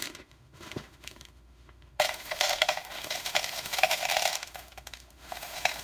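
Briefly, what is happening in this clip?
Plastic cereal bag liner crinkling.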